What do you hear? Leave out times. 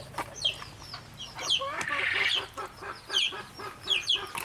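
Chickens clucking and calling, with a few sharp knocks of a knife chopping quail on a wooden stump.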